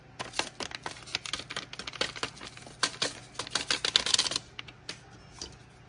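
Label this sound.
seasoning packet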